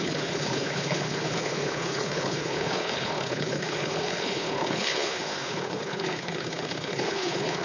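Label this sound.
motorcycle engine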